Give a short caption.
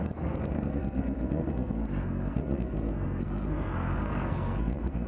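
Honda Hornet 600 motorcycle's inline-four engine heard from the bike while riding.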